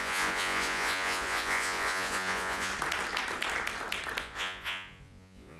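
Audience applause: many hands clapping steadily, dying away about five seconds in with a few last separate claps.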